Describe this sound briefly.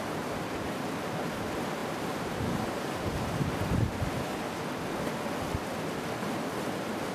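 Steady rush of a creek cascading over rocks, with wind now and then buffeting the microphone in brief low rumbles.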